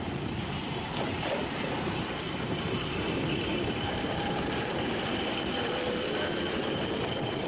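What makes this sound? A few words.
motorcycle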